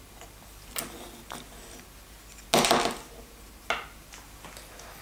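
Small metal parts (bolt, washers, bearing and Allen key) clicking and clattering on a wooden workbench as a band saw guide is taken apart. A few light clicks, then a louder clatter about three seconds in and one more knock just after.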